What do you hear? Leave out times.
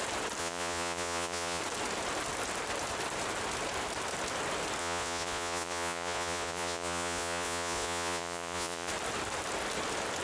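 Steady gentle rain falling, with faint scattered ticks.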